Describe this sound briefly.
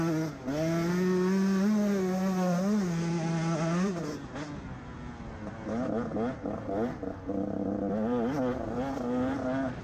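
Motocross bike engine at racing revs.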